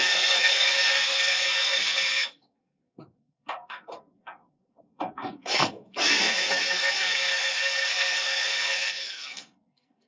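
Cordless drill/driver backing out the two Phillips screws that hold a dryer's door switch, in two steady runs of about three seconds each. A few clicks and knocks of handling come between the runs.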